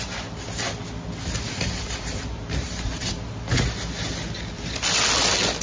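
Yamaha-printed plastic parts bag crinkling as it is handled, faint and scattered at first, then loud, irregular rustling from about four and a half seconds in.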